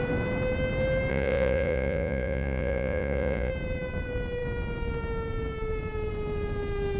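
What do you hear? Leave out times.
Air-raid siren wailing.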